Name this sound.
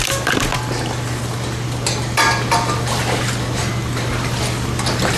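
metal clanking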